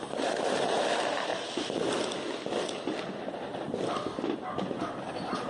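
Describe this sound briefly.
New Year fireworks going off all around: a continuous mass of overlapping bangs, pops and crackling.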